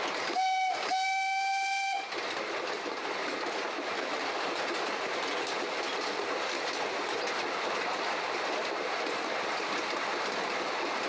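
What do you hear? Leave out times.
1883 Hunslet narrow-gauge steam locomotive running along the line, a steady wheel-on-rail and running noise heard from its tender.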